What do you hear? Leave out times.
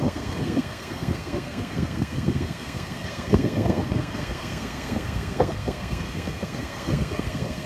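Puyuma Express TEMU2000 tilting electric multiple unit passing at speed.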